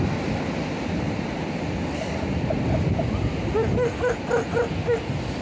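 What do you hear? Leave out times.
Steady surf and wind noise.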